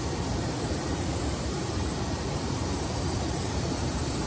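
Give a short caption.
Steady machine-shop background noise, an even mechanical hum and hiss with no distinct clicks or impacts.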